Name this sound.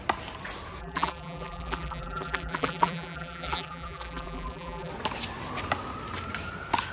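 siren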